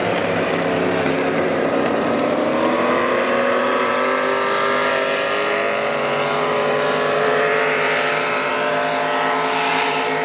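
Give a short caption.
Engines of several racing boats running flat out at a distance.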